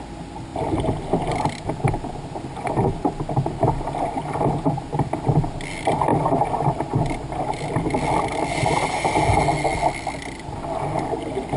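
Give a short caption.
Water lapping and slapping against a kayak's hull.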